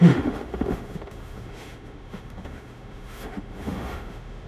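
Cardboard toy box being handled and turned around in the hands: faint rubbing and light tapping of cardboard, after a brief mumbled word near the start.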